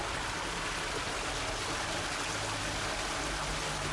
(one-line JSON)
{"title": "Beitou, Taipei - The sound of water", "date": "2012-07-01 18:44:00", "latitude": "25.13", "longitude": "121.47", "altitude": "14", "timezone": "Asia/Taipei"}